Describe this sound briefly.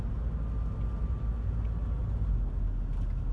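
Toyota HiAce van driving, heard from inside the cabin: a steady low engine and road rumble whose engine note shifts a few times.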